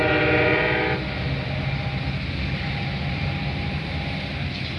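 Metra commuter train's horn sounding one short chord blast that ends about a second in, over the steady low rumble of the receding train, its diesel locomotive pushing from the rear.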